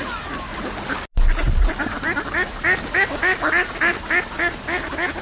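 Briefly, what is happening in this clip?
A flock of mallard ducks quacking.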